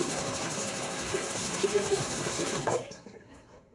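Water running steadily from a bathroom sink tap into the basin, shut off about three seconds in, leaving a short trickle.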